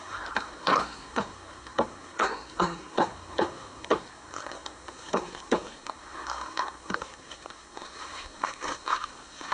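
Sharp knocks on the aluminium magneto cover of a Yamaha Crypton engine as it is pressed and tapped into place on the crankcase: about ten at roughly two a second, the first with a short metallic ring. Softer clicks of metal parts being handled follow.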